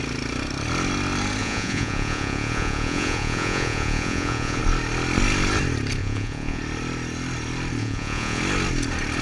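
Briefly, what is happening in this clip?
Honda Recon 250 ATV's single-cylinder four-stroke engine pulling away and running steadily under load along a dirt trail.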